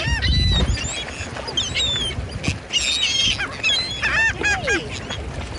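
A flock of gulls calling over one another: many short, arched squawks in quick series, some overlapping. A brief low rumble about half a second in.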